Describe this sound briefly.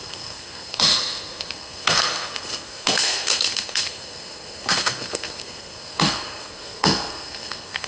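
A Bark River JBA (Jonburnaxe), a heavy convex-ground chopping knife, striking a dead pine log.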